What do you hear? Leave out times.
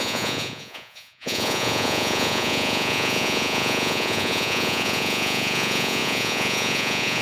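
Compressed-air paint spray gun hissing as it sprays wood finish, in three bursts.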